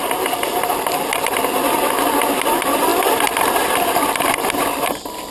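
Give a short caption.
Axial SCX10 Honcho electric RC crawler driving over gravel and dirt: a steady motor and gear whine with constant clicking and crunching of stones under the tyres. The noise dips briefly a few times when the truck eases off.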